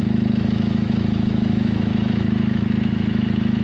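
Benelli 502C's parallel-twin engine idling steadily, heard close to its stock twin-outlet silencer.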